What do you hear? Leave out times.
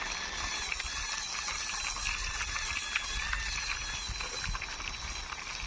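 Plastic wheels of a toy truck rolling along a rough concrete wall top as it is pushed by hand: a steady rolling noise.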